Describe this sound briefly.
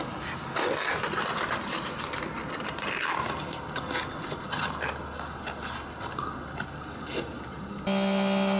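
Light clicks and scrapes as a small cardboard toy box and a die-cast model are handled on a cutting mat.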